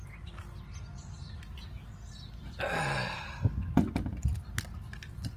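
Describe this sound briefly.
Wood knocking and clicking as sticks of kindling are handled and struck together.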